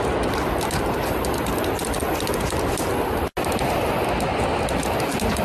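Campfire crackling in a metal fire ring: irregular sharp pops over a steady hiss.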